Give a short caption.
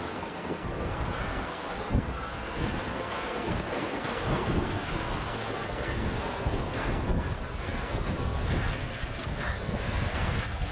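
Surf washing in around a sandbar shark as it thrashes and splashes in the shallows, held by the tail, with strong wind buffeting the microphone.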